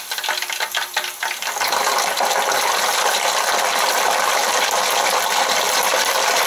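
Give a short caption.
Starch-coated chicken pieces deep-frying in hot oil: a dense, steady sizzle and crackle.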